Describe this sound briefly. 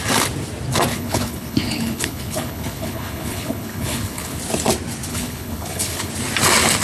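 Compost sacks being handled and sewn shut by hand.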